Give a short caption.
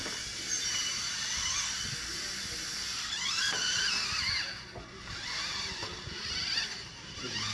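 A VEX robot's small electric motors whining as it drives and runs its chain lift, with the drive gears and chain clicking and clattering throughout.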